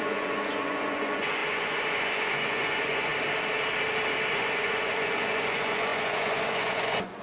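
A steady mechanical whirring hum with a few held tones. It turns hissier about a second in and cuts off abruptly near the end.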